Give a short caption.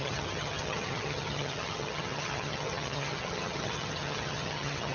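Hailstorm with heavy rain pelting down on a street and parked cars: a steady, dense hiss with a low roar beneath it and a few sharper hits.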